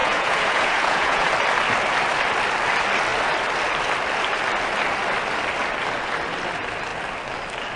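Congregation applauding, starting all at once and dying away over the last few seconds.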